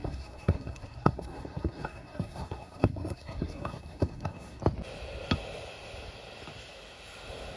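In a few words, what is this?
pot stirring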